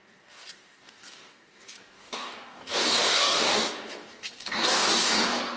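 A steel plate being dragged across a perforated steel welding table: metal scraping on metal, twice, each scrape about a second long, after a few light clinks.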